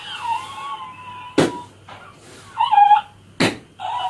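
High-pitched whining cries: one held for about a second and a half, then a shorter one near the end, with two sharp slaps in between.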